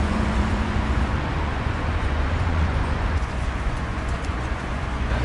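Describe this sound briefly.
Steady street traffic noise with a low engine hum running under it.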